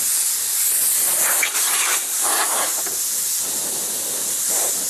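Compressed air hissing continuously out of a blow gun as the tank of a Metabo HPT 36V MultiVolt 2-gallon compressor is drained with the compressor switched off. The hiss surges a few times in the first half.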